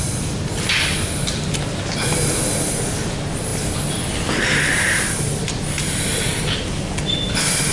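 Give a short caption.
A person's heavy, rhythmic breathing.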